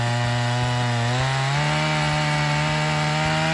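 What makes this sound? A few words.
chainsaw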